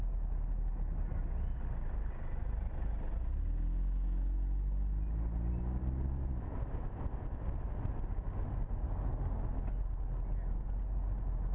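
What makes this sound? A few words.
car exhaust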